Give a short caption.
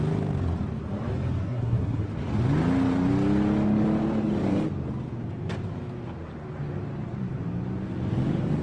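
Several demolition derby minivan engines running and revving over one another, their pitch rising and falling.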